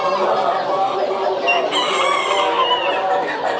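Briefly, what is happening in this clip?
Many chickens clucking and roosters crowing at once, a steady mass of overlapping calls.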